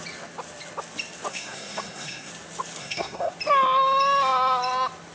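Chickens clucking in short, scattered calls. About three and a half seconds in, one bird gives a loud, drawn-out call of steady pitch lasting over a second, in two parts.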